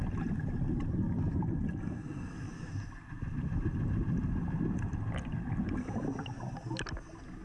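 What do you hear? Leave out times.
Muffled water noise picked up by a camera held underwater.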